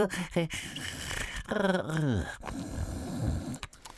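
A performer's voice acting out the hare falling asleep: a short drawn-out vocal sound, then a low, rough, mock snore in the last second or so.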